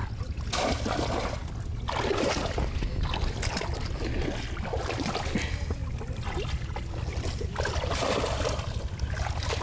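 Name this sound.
water splashing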